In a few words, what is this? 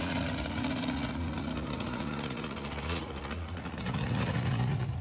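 monster truck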